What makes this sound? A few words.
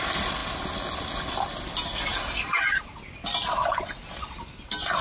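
pouring water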